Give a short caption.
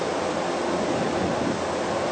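Railway station platform ambience.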